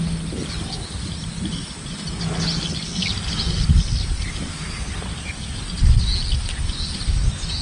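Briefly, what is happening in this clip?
Open swamp ambience: gusts of wind rumbling on the microphone, insects chirping high and thin, and a low hum that comes and goes.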